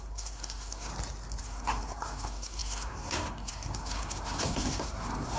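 Thin white packing wrap rustling and crinkling as it is unwrapped by hand, with a few sharper crinkles, the loudest about three and a half seconds in and just before the end.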